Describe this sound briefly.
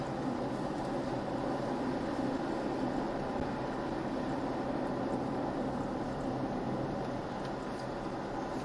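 Steady road and engine noise of a vehicle driving on a gravel road, heard from inside the cabin.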